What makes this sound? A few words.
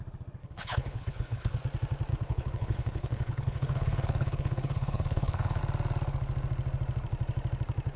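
motorcycle engine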